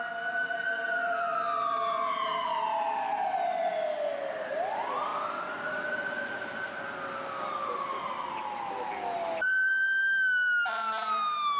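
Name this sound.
siren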